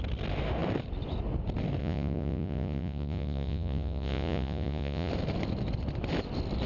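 Wind from the paraglider's flight rushing over the camera's microphone: a loud, low rumble that swells and eases in gusts.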